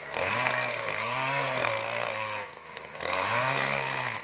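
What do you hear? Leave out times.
Handheld two-stroke petrol earth auger boring into soil.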